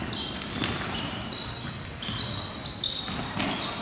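Basketball bouncing on a hardwood gym court during play, with short high-pitched sneaker squeaks scattered throughout.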